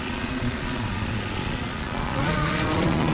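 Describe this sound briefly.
Two-stroke gas string trimmer running, its engine revving up and down with the throttle, with many sharp ticks as the spinning line strikes debris.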